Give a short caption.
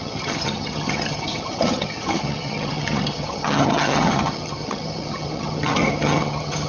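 Drained pasta being handled with a plastic colander and a plastic bowl at a stainless-steel sink. There are three short bursts of clattering.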